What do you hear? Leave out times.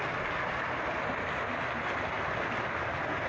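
Water jets of a two-tier garden fountain splashing steadily into its pools.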